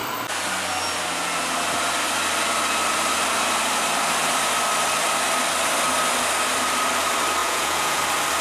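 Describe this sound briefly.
Northern diesel multiple unit running along the platform, its underfloor diesel engine droning under the rumble and hiss of the train.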